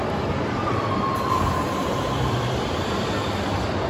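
Steady rumbling hum of a large indoor shopping mall's background noise, with a faint thin whine about a second in that fades after a second or so.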